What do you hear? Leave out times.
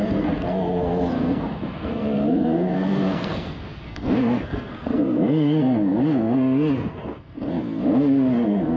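Dirt bike engine revving hard, heard from the rider's helmet camera, its pitch repeatedly climbing and dropping as the throttle opens and closes along a trail.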